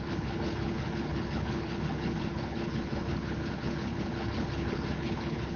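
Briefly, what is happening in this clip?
Diesel engine of heavy construction machinery running at a steady idle, with a constant drone and no strikes or changes.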